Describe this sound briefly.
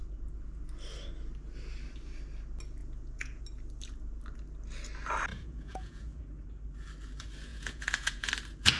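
A knife cutting a crisp apple on a wooden chopping board: crunchy slices.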